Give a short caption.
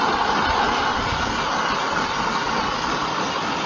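Electric ice auger drilling a hole through the ice: the motor starts suddenly and the blade grinds steadily through the ice.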